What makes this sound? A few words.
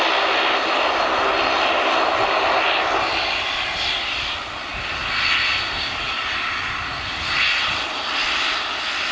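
turboprop aircraft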